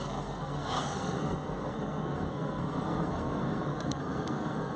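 Steady road and engine noise inside a moving car, with a brief rush of hiss about a second in and two faint ticks near the end.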